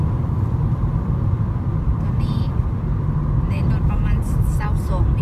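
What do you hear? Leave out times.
Car cabin noise while driving at a steady speed on a country road: a continuous low rumble of engine and tyres heard from inside the car.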